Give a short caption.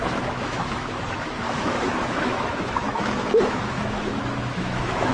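Shallow sea water lapping and sloshing close to the microphone.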